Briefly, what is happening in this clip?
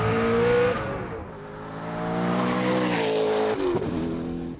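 Hennessey Venom F5's twin-turbo V8 under hard acceleration.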